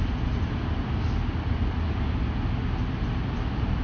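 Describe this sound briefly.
A city bus running along the road.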